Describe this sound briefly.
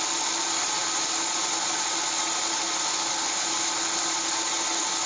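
Milling machine running steadily as a Woodruff keyseat cutter cuts a key seat into the grinding arbor's shaft under coolant: an even hum with a few steady tones and a constant hiss.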